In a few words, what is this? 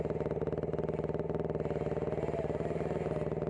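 dirt bike engine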